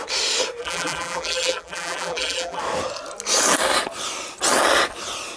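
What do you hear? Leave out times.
A man blowing on a chopstick-load of hot ramyeon noodles in a series of short breaths to cool them.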